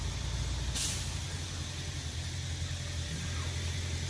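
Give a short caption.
Heavy diesel engines of dump trucks and a bulldozer running with a steady low rumble.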